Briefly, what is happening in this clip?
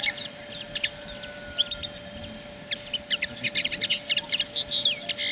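Small songbirds chirping and singing in quick, repeated trills and chirps, one burst after another, over a faint steady hum.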